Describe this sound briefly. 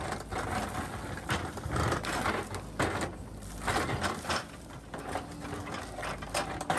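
A JCB backhoe loader's diesel engine working under load while its bucket scrapes and breaks into a rock face, with loose rocks clattering and knocking as they fall. Irregular knocks and scrapes come over the steady engine, several of them louder than the rest.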